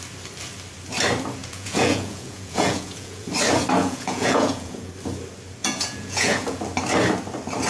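Wooden spatula scraping and tossing fusilli pasta around a metal kadai, about one stroke a second from a second in, as spice powder is stirred through the pasta.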